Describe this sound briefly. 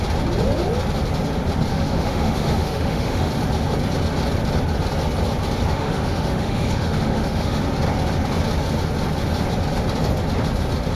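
Passenger train running at speed, heard from inside the carriage by the doors: a deep, steady noise of the wheels on the rails and the car's running, with no break.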